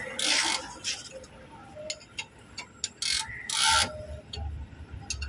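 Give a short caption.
A spanner working the adjusting nut of a truck air-brake slack adjuster: scattered metallic clicks and ratcheting scrapes.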